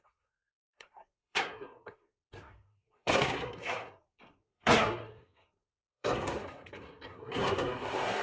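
Workshop handling noises: loud bangs and knocks about one and a half, three and four and a half seconds in, then a longer scraping, rattling noise through the last two seconds.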